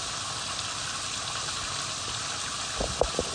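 Mutton pieces sizzling in a steel karahi with a steady hiss as the water the meat has released cooks off. A short, sharp knock comes a little over two and a half seconds in.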